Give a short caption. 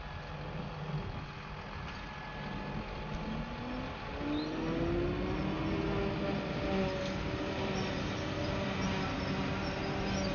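Claas Jaguar self-propelled forage harvester and a Massey Ferguson tractor with forage wagon running together as the harvester chops alfalfa and blows it into the wagon: a steady heavy machinery drone.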